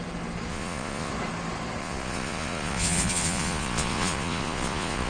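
Street traffic noise heard from a moving bicycle: a steady low engine hum. About three seconds in comes a short burst of rattling, followed by a few sharp clicks.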